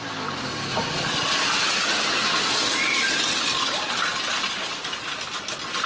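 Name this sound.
brake caliper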